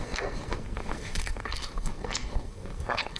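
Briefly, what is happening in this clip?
Close-miked eating of a filled baked bun: biting and chewing with many sharp, wet mouth clicks and smacks.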